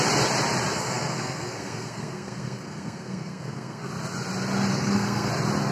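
Steady background noise with a low hum, dipping a little in the middle and rising again near the end.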